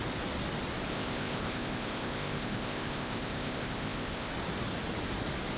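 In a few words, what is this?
river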